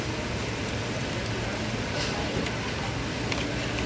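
Steady background din of a busy open-air food court: a continuous even rush with a low hum, faint voices, and a few light clicks.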